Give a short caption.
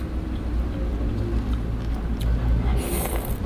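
Close-miked slurping and chewing of spicy instant noodles.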